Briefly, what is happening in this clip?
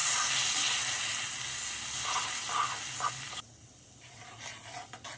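Water poured into melted jaggery and ghee in a hot, heavy-bottomed metal kadhai, sizzling while a metal spatula stirs and scrapes the pan, with a couple of sharp clinks.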